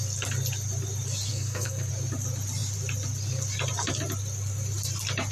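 A spatula stirring thick, simmering chicken rendang in a wok, giving scattered soft clicks and plops. Under it runs a steady low hum, the loudest thing heard.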